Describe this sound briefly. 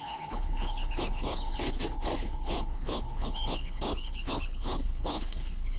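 Lion growling low.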